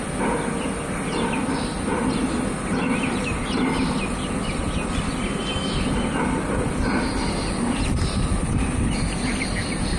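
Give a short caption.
Birds chirping and calling, many short calls scattered throughout over a steady background noise of the surroundings.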